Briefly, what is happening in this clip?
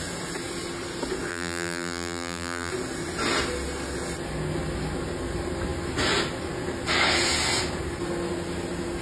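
Tyre retreading machine running with a steady hum, broken by about ten short hissing bursts scattered through the stretch.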